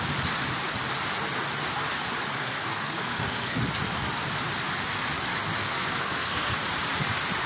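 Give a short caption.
Heavy rain pouring down in a windy storm: a loud, steady hiss of rain with irregular gusts of wind underneath.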